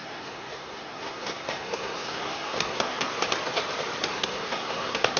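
A 7¼-inch gauge miniature train approaching and passing close by, its wheels rolling and clicking sharply over the rail joints. The rolling grows louder from about a second in, with irregular clicks several times a second as the carriages go by.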